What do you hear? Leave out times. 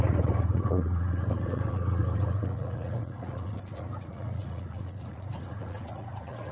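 Side-by-side utility vehicle's engine under load as it drives hard through snow drifts on a running start.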